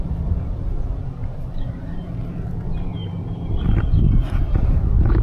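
Outdoor background with a steady low rumble and a few faint high chirps. From about three and a half seconds in come several dull thumps and knocks, the loudest near the end.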